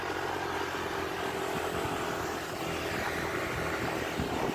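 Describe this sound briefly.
Motorcycle engine running while riding, with road and wind noise.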